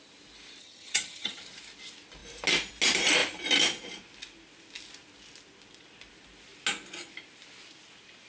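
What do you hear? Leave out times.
Bread frying faintly in a pan, under scattered clinks and clatters of a spoon against a plate, a cheese tub and the frying pan while a sandwich is assembled and pressed.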